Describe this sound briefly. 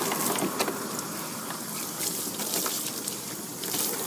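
Running water from a hand-held hose gushing and splashing into a plastic tub while a husky snaps and laps at the jet.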